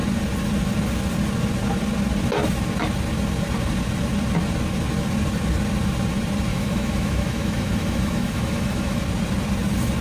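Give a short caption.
Steady low hum, with a few sharp clinks against a stainless steel bowl as a pork chop is dredged in cornstarch.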